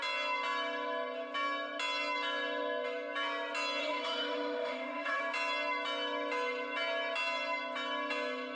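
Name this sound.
church bells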